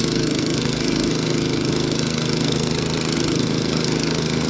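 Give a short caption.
Tecumseh engine of an Atco Balmoral 20S cylinder mower revving up to full throttle and running steadily while its carburettor screw is adjusted to cure a slight hunting, which the owner thinks needs a leaner mixture.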